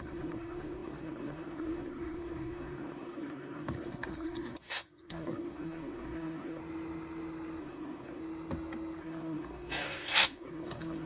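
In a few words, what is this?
drill press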